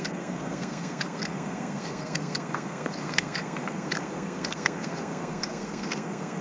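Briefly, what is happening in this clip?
Victorinox Waiter pocketknife blade cutting into a hard, unripe apple: a dozen or so crisp clicks and snaps at irregular intervals, over a faint steady background hiss.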